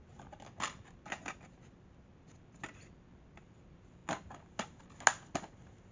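Plastic DVD case being handled, opened and shut: a string of sharp clicks and clacks, the loudest about five seconds in.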